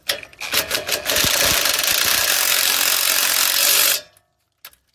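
DeWalt cordless impact wrench hammering a brake caliper bolt in for about three seconds, after a few light clicks, then stopping suddenly.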